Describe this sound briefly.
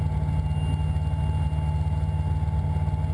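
Engine and propeller of a Gobosh 700 light-sport aircraft droning steadily at high power, heard inside the cockpit, as the plane is held nose-high into a power-on stall.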